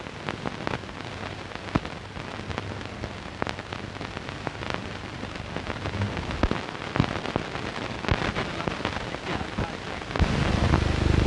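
Crackle of an old optical film soundtrack with no commentary: faint hiss with scattered clicks and pops, two sharper pops near the middle. About ten seconds in, a louder low rumble starts in.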